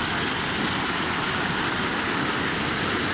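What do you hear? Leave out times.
Floodwater pouring over a concrete weir and churning into foam at its foot: a steady, unbroken rush of falling water.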